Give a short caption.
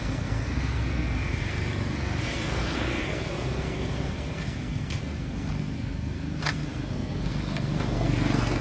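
Steady low rumble of motor vehicles running.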